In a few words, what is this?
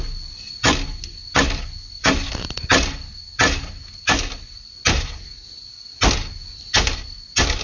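hammering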